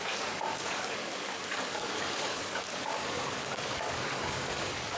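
Rain pattering steadily, with scattered small ticks and a few faint, short peeps.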